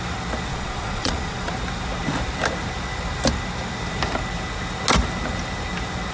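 Small pick prodding at the release latch of the wiring connector on a GM console lid's wireless charging module: a few sharp plastic clicks and taps, the loudest about four and a half seconds in, over a steady low hum.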